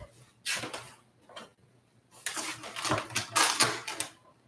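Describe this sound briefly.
Rustling, bumping and shuffling as a person moves an office chair and handles things, in a string of separate noisy bursts with short quiet gaps.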